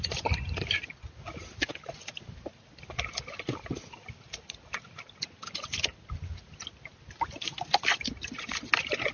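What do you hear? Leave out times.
A person eating with a metal spoon: scattered quiet clicks and scrapes of the spoon on a plate, with soft chewing and slurping.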